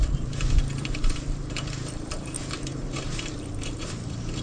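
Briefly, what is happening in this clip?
Light, irregular clicking and ticking from a pedal boat's pedal drive as it is pedalled, over a low steady hum.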